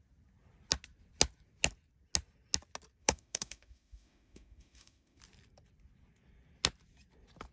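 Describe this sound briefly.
A tracker knife carving feather curls on a dry stick. First comes a run of sharp clicks and knocks.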